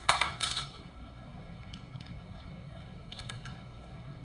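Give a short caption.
Small clicks and taps of a 2.5-inch SSD being pressed into a metal laptop drive sled.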